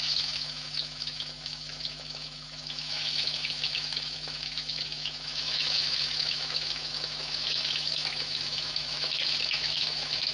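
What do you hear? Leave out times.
Egg-and-breadcrumb-coated bread samosas deep-frying in hot oil.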